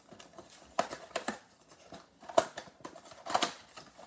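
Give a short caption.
Panini Select football mega box being pulled open and foil card-pack wrappers crinkling and tearing, in irregular rustles and crackles with a couple of quieter pauses.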